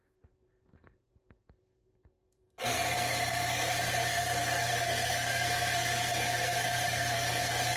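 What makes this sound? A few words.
coffee grinder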